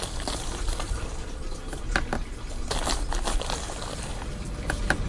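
Plastic fertilizer bag crinkling as it is handled, with irregular scrapes and clicks of a spoon scooping granules out of it.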